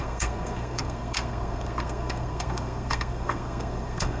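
A screwdriver prying a metal push nut off an RV awning arm's pivot pin: small metallic clicks and ticks, three sharper ones about half a second in, a little over a second in and near the end, with fainter ticks between.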